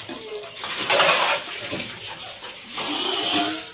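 Water gushing from a hand-pump tubewell spout and splashing onto metal pots and a wet concrete floor as the pots are rinsed, swelling twice, about a second in and again near the end.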